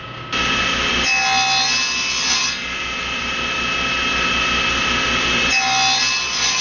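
Table saw running with a steady blade whine while a wooden mallet-handle blank is pushed across the blade against a miter fence. There are two louder cutting passes, one near the start and one about two-thirds through. The end of the handle is being nibbled away with a standard blade, one pass at a time, rather than with a dado stack.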